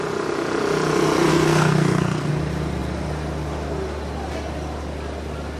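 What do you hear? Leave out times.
A motor vehicle passes by.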